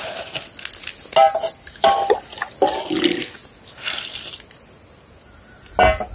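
A metal bowl clinks and scrapes against the rim of a large pot while wet crushed fruit mash is tipped into a cloth strainer bag and dark juice is scooped out, with rustling of the cloth. A few short ringing clinks come around the middle, and the loudest clank comes near the end.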